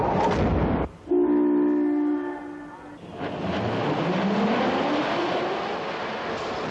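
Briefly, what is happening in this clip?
Mechanical noise in a crash-test hall.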